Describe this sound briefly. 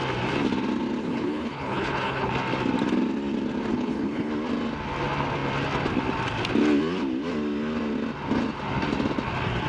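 Sherco 300 SE Factory two-stroke enduro motorcycle ridden on tight dirt single track.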